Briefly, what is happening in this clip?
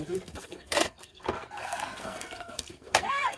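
Water pouring from a hose into a large plastic tub and splashing as dishes are washed and rinsed by hand, with a few sharp knocks of crockery. Chickens cluck in the background.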